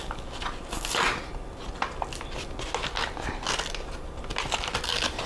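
Paper flour bag crinkling and tearing as fingers pick and pull at its sealed top, a stubborn bag that is hard to open. Irregular small crackles throughout, with one louder rustle about one and a half seconds in.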